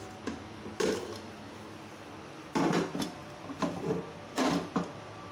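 Wooden spatula stirring chunks of mutton in gravy in a metal pressure cooker pot, knocking against the pot's side and bottom: several sharp knocks, the loudest about a second in, near three seconds and around four and a half seconds.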